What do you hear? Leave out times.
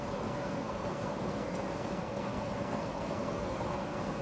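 Steady jet airliner cabin noise while taxiing: the engines running at low power, a constant whine over an even background of noise.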